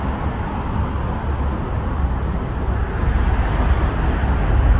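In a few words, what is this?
road traffic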